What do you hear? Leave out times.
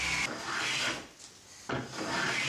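Table saw running and cutting oak on a crosscut sled.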